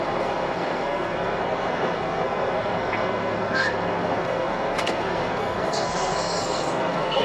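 Semi truck's diesel engine, a Cummins X15, running steadily at low revs as the truck creeps slowly, heard from inside the cab. A single sharp click sounds about four and a half seconds in.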